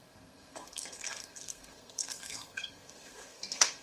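Soy sauce poured into a wok of pork and tomato sauce, dripping and splashing in small irregular spatters from about a second in, with one sharp click near the end.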